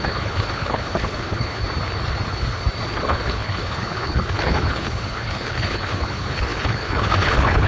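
Small motor yacht under way: wind buffeting the microphone and water rushing along the hull, with a thin steady high whine.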